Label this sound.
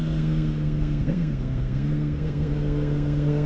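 motorcycle exhaust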